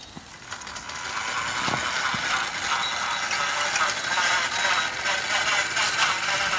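Small live-steam model fire engine running, its steam hissing steadily with the light mechanical clatter of its little engine; the sound builds up about half a second in.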